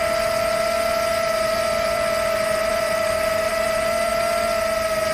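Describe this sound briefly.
A 6S Rekon 5 FPV quadcopter's brushless motors and propellers whining steadily in forward flight, heard from the camera mounted on the drone, over a rushing hiss of wind.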